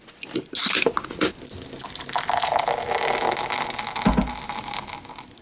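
An aluminium can of beer is cracked open with a sharp snap and hiss about half a second in. Then the beer is poured into a glass, splashing and foaming, with a low thump partway through.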